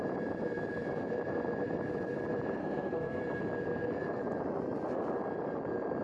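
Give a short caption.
Metro Board electric skateboard's motor whining at two steady pitches over the steady roar of its wheels rolling on asphalt, carrying a rider uphill.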